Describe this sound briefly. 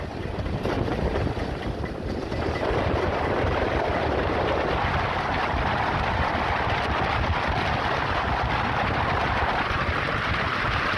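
Strong wind buffeting the microphone: a loud, gusting rumble with a steady rushing noise over it.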